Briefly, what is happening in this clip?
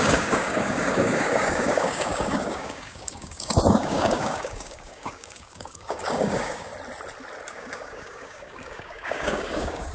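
A dog leaping into a shallow stream and splashing through the water.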